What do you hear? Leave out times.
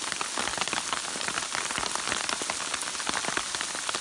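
Steady rain falling on forest leaves and undergrowth: a dense, even patter of many small drop hits.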